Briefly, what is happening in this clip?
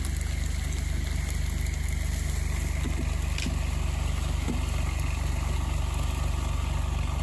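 Tractor engine running steadily near idle, driving a forestry cable winch that pulls out a windthrown log.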